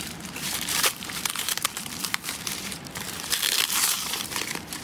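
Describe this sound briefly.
Plastic bubble wrap crinkling and crackling as hands unwrap it and cut it open with scissors.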